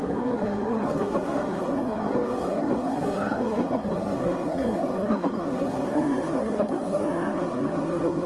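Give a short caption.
KiHa 100 diesel railcar running along the track, heard from inside the car: a steady diesel engine note that drifts slowly with speed, over rail noise with scattered clicks of the wheels on the rails.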